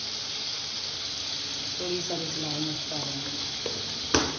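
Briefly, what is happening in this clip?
Steady sizzling hiss.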